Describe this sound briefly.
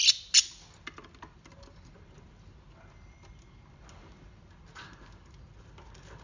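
Bird chirps and squawks in three short bursts.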